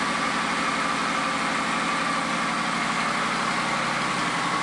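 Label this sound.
motorcycle engine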